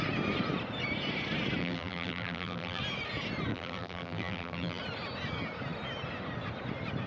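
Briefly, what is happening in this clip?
A flock of seabirds calling constantly in many short overlapping calls, over the steady noise of Pacific surf.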